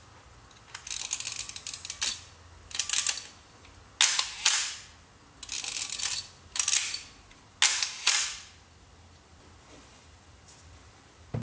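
A Kiev-19 35 mm SLR camera being wound and fired several times: rasping winds of the film-advance lever and sharp shutter and mirror clicks, some paired about half a second apart. There is one dull handling knock near the end.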